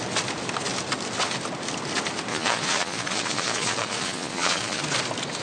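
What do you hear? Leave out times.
Steady rushing water noise with irregular crackles and clicks of bamboo poles and bamboo strips being handled and lashed together into a raft.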